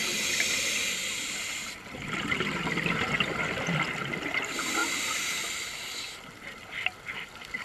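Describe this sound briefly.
Scuba regulator breathing heard underwater.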